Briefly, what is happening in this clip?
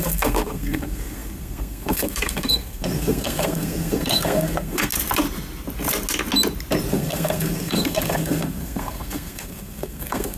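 Brother F420 computerised sewing machine stitching in several short runs, stopping and starting again as the fabric is turned round a tight curve, with sharp clicks in the pauses between runs.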